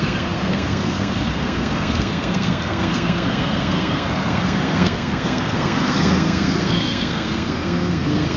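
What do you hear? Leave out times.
Steady roadside traffic noise, with a few faint clicks.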